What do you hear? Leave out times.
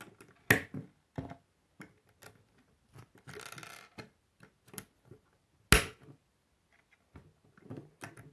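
Plastic K'nex rods and connectors being handled and clicked together on a wooden table.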